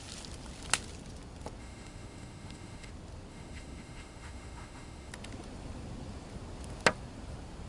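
Knife and fork cutting steak on a plastic cutting board: two sharp clicks of the utensils against the board, about six seconds apart, with faint small ticks of cutting in between.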